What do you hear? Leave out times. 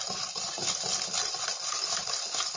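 Wire whisk beating eggs into batter in a ceramic mixing bowl: a rapid, steady clicking of the wires against the bowl.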